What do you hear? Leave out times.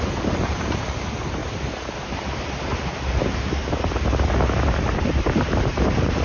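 Wind buffeting the microphone on a moving boat, with water splashing irregularly.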